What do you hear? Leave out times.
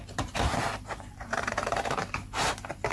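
Scissors cutting through thin cereal-box cardboard: a run of irregular short snips and crunches as the blades close along a cut line.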